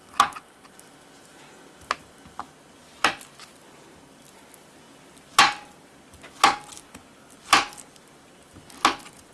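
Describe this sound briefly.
Kitchen knife cutting avocado into chunks on a wooden cutting board.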